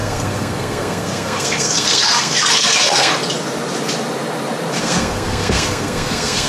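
Kitchen tap running into a sink for about a second and a half, water splashing, about two seconds in. A low steady hum cuts off about five seconds in, followed by a light click.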